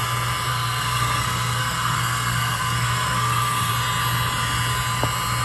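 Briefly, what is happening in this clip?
Small handheld electric air blower running steadily, a constant hum with a higher tone over it, as it blows wet acrylic paint outward into a bloom.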